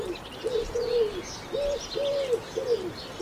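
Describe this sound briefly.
Countryside birdsong fading in.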